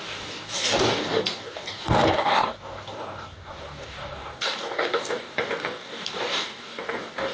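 Clunks and rattles of a walk-behind lawn machine being tipped over by hand to drain its engine oil, with one sharp knock about two seconds in, then lighter clicks and taps.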